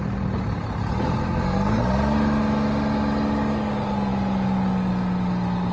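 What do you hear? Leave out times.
Diesel engine of an old Terex wheel loader running under load as the machine maneuvers.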